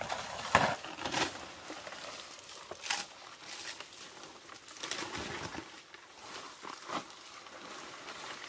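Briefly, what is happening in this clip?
Leaves and branches rustling and crackling as they are handled, with scattered sharp snaps and knocks.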